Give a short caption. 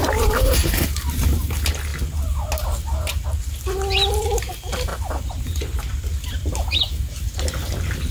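Flock of chickens clucking softly on and off, low wavering murmurs from hens foraging.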